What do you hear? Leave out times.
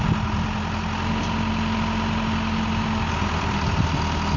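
1998 Case 580L backhoe's Case 4390 four-cylinder diesel engine running steadily as the machine drives.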